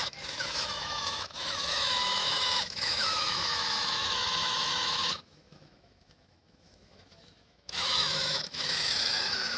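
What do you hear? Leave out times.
Small electric gear motors of a home-built, remote-controlled agriculture robot whining with a wavering pitch as they are switched on and off from the remote.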